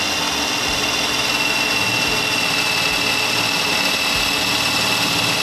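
Narion Home cordless drill-driver at top speed driving a self-drilling screw into steel plate: a steady motor whine that sags a little in pitch as the screw tip bites. The screw is slow to go in. The motor stops briefly near the end, then starts again.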